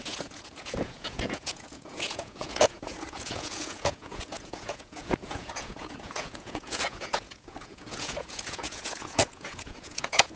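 Plastic bags crinkling and masking tape being torn and pressed down while overspray masks are taped over a model rocket. The sound is faint, rapid, irregular crackling and ticking.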